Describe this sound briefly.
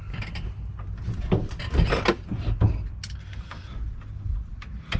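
Irregular clicks, knocks and light scrapes of a hand tool working on the steering column of a Grumman LLV mail truck as the turn signal switch is worked loose, over a low steady hum.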